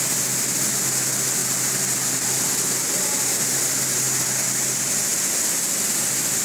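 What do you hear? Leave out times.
Steady din of processing-plant machinery running: electric motors and grain-processing machines.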